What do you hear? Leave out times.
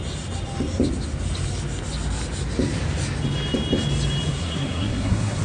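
A marker writing on a whiteboard: irregular taps and short scratching strokes as words are written out, over a steady low background rumble.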